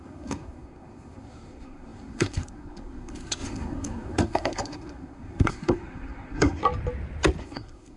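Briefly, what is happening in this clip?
Axe splitting firewood into kindling on a wooden chopping block: a series of sharp chops and cracking splits, with split pieces knocking together.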